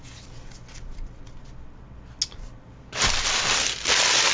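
Trading cards flicking softly as a stack is thumbed through. From about three seconds in, a loud crinkling of a card pack's wrapper being handled.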